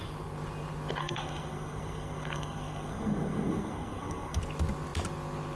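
A few scattered computer keyboard keystrokes: a quick cluster about a second in, then single clicks later on, over a steady low hum.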